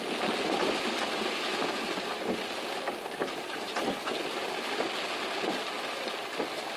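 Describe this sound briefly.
Heavy typhoon rain hitting a moving car's roof and windshield, heard from inside the car: a steady wash of rain and wet-road noise with many sharp drop strikes.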